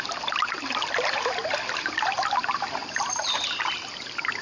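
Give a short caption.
River water splashing and trickling as a person swims and wades through a shallow river, coming in several louder surges.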